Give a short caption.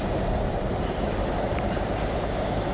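Steady rumbling city background noise.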